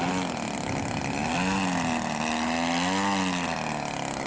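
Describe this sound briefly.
A Carden Yak 54 RC aerobatic plane's DL 55cc single-cylinder two-stroke gas engine and propeller running loud with the plane held in a hover.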